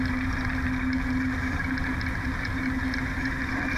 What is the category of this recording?
Soundscapes > Nature